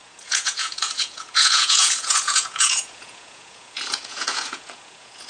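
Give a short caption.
A person chewing a light, airy rice cracker (senbei).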